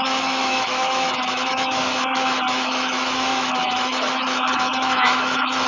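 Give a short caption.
Countertop electric blender motor running steadily, blending boiled passion fruit, peel and seeds, in water. A few light knocks sound now and then.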